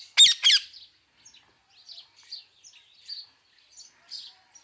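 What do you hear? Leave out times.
Indian ringneck parrot giving loud, sharp calls, some single and three in quick runs of five or six, with fainter chirps in between. It is calling to other parrots.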